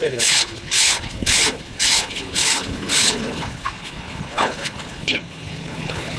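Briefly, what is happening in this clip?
Hammer blows on a truck's steel rear axle spindle.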